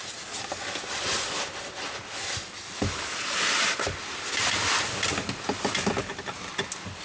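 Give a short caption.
A string of small clicks and rustles from things being handled at close range.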